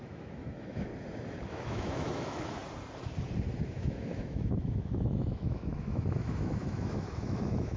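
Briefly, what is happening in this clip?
Small ocean waves breaking and washing up the sand at the water's edge, with wind buffeting the microphone.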